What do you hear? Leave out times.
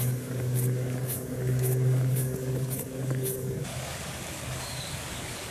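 A steel gate latch clanks and rings briefly as it is opened.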